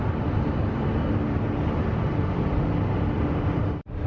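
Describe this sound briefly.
Steady low rumble of a moving vehicle, with a faint steady hum running through it.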